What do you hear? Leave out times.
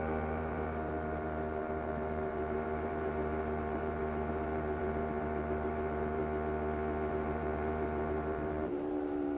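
2011 Kawasaki Ninja 250R SE's parallel-twin engine through a full Graves Diamond race exhaust, ridden hard.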